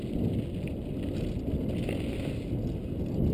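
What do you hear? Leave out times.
Mountain bike riding down a dirt trail, heard from a chest-mounted GoPro: a steady rumble of wind buffeting and tyres on dirt.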